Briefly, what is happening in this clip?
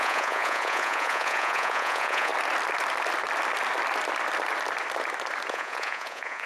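A group of people applauding.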